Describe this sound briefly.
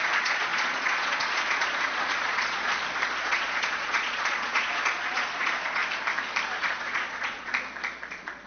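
Audience applauding steadily.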